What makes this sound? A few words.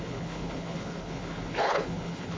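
servo motor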